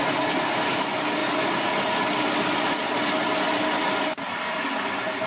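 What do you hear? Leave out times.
Electric motor of a homemade wood lathe running steadily, with a hand chisel cutting and scraping a spinning wooden blank.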